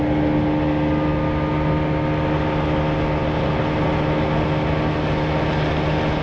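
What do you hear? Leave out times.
Fishing boat's outboard motor running steadily at a constant pitch while the boat is under way, over a steady hiss of wind and water.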